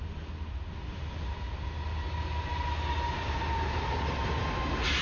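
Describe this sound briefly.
BNSF diesel freight locomotives approaching and passing close by, a steady low engine rumble that grows louder.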